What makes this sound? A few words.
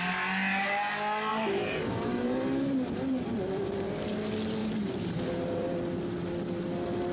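car engine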